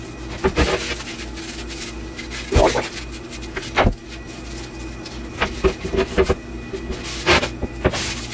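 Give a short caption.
Wooden drawer-face boards handled on a CNC table's wooden spoilboard: a few scattered knocks and clatters as boards are lifted, shifted and set down, over a steady low hum.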